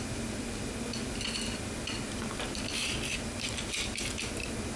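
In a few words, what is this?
metal parts handling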